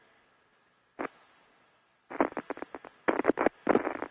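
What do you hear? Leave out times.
Radio static over a communications channel.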